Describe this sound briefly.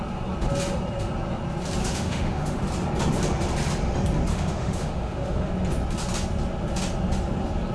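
HTM GTL8 tram running on its rails: a steady low rumble with scattered short clicks and knocks from the wheels on the track.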